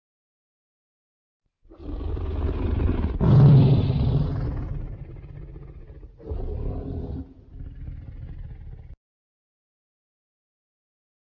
Dinosaur Roars and Growls V2
Animal, Tyrannosaurus, Growl